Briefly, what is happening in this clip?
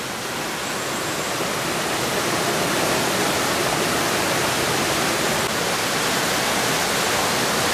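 Rushing water of a rocky stream tumbling over boulders, a steady hiss.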